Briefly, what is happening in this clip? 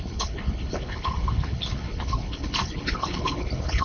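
Insects chirring steadily in a high, even drone, with scattered soft clicks and ticks over it.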